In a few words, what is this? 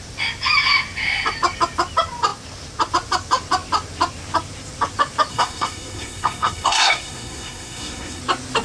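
rooster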